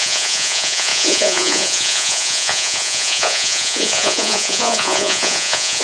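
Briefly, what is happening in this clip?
Small whole fish frying in mustard oil in a nonstick pan over a high gas flame: a steady sizzle.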